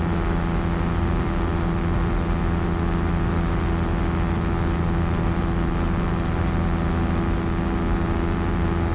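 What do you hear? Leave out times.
Quicksilver Sport 2S ultralight's engine and propeller running steadily at a constant speed, with no change in pitch or level.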